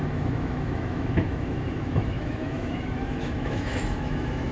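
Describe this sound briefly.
Inside a 1999–2000 Adtranz M-4 subway-elevated car in motion: a steady low rumble of wheels on rail.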